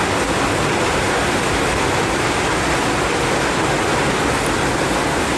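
A steady, even hiss with no other sound standing out.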